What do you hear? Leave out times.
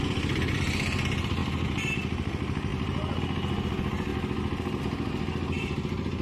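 Busy street traffic heard from a bicycle moving through it.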